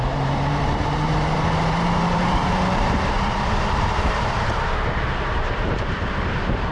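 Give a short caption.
Stage 1-remapped Audi A4 3.0 TDI V6 diesel accelerating on the road, recorded beside the exhaust tip with heavy wind and tyre noise; the engine note rises steadily in pitch.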